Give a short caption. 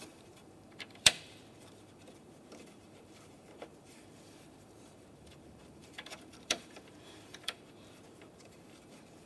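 Scattered light clicks and taps of plastic grille trim molding and small mounting screws being handled as the screws are started by hand.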